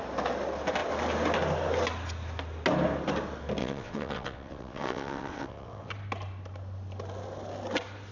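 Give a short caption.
Skateboard wheels rolling on concrete in a few separate runs.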